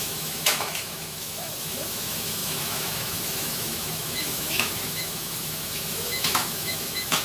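Thick bone-in ribeye steak searing in hot oil in a cast iron pan: a steady sizzle with a few sharp spattering pops. Near the end come several faint short beeps as a timer is set on the microwave keypad.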